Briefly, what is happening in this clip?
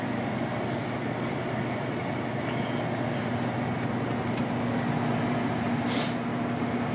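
1995 Sharp Comfort Touch 8,500 BTU air conditioner running: blower air noise under a steady hum.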